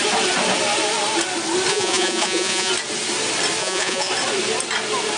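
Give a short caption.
Razor clams sizzling in oil on a hot flat-top griddle.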